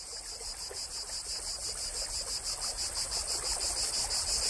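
High-pitched, rapid rhythmic chirping, like insects, at about seven pulses a second, fading in slowly.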